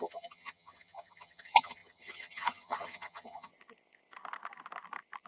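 A single sharp crack of a field hockey stick striking the ball about one and a half seconds in, over faint irregular tapping and patter.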